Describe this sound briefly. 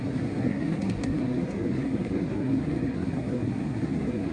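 Steady, even cabin noise of an airliner in flight, the engines and rushing airflow heard from inside the passenger cabin.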